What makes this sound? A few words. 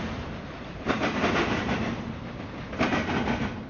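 freight train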